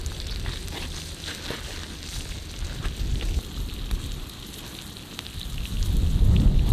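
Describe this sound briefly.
Fat sizzling and crackling on a cast-iron griddle around a ribeye steak and vegetables, many small pops over a steady hiss.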